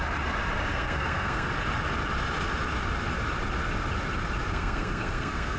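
A heavy truck passing along the road, heard as a steady low rumble with a hiss of tyres and engine, the rumble easing after the first couple of seconds.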